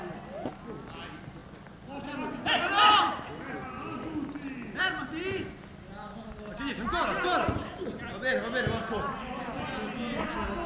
Linarolo, Italy - football match
local football match under light rain on a cold Sunday afternoon. nearly nobody is watching. Drops of rain from the tennis camp marquee
Province of Pavia, Italy